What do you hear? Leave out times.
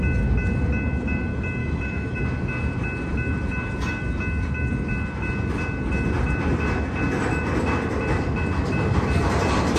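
Freight train of loaded flatcars rolling past over a grade crossing.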